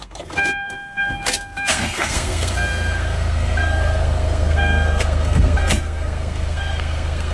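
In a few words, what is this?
diesel engine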